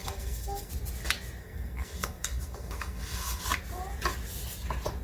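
Product packaging being handled to get a cosmetic product out: faint rustling with a dozen or so scattered light clicks and taps.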